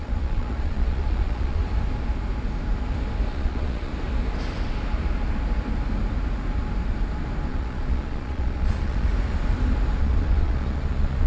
Brussels, Rue Dejoncker, electric buzz in the background.